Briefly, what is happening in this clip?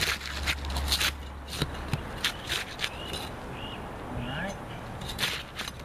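Steel flat pry bar scraping and prying under asphalt shingles: a run of short scrapes and clicks as the shingles are worked loose to get at the roofing nails.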